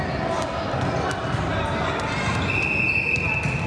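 Basketballs bouncing on a gym floor amid the chatter of spectators, with a steady high tone lasting about a second starting near the three-second mark.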